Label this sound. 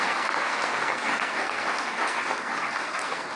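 applause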